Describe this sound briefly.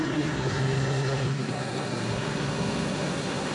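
Mechanical N14 Cummins diesel running with its engine speed raised.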